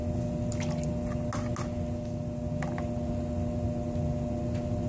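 Potter's wheel motor humming steadily while a needle tool cuts into the spinning wet clay, with a few wet squishes and sharp clicks; the loudest two clicks come about one and a half seconds in. The tool is splitting the thick rim of a lid into two walls to form its flange.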